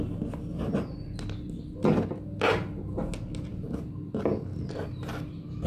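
Soft handling noises from wool yarn being worked around pearl beads by hand: scattered rustles and light clicks, the loudest about two seconds in, over a steady low hum.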